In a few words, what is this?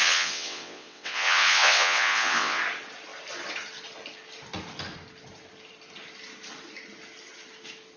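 water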